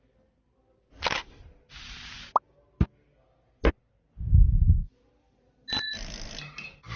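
A quick run of separate short sounds: swishes, sharp clicks, a brief rising tone, and a knife cutting through an apple onto a wooden board with two low thuds. Near the end comes the rhythmic buzz of an electric toothbrush running for about a second.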